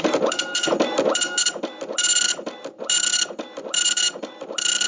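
Dot-matrix printer printing: the print head buzzes across the paper in six short passes, about one a second, with brief quieter gaps between.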